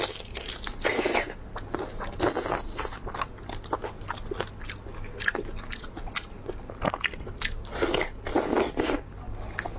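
Close-miked biting and chewing of raw marinated prawns: many short wet clicks and smacks, with several louder, longer wet mouth noises as chunks of prawn are bitten off, over a steady low hum.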